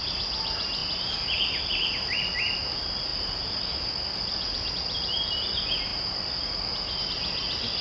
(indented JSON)
{
  "title": "Shuishang Ln., Puli Township - early morning",
  "date": "2016-04-21 05:17:00",
  "description": "early morning, Sounds of various birds\nZoom H2n MS+XY",
  "latitude": "23.94",
  "longitude": "120.92",
  "altitude": "514",
  "timezone": "Asia/Taipei"
}